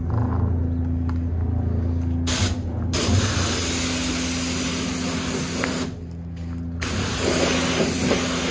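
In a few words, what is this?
pressure washer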